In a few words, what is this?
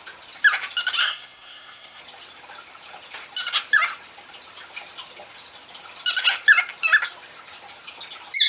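parrot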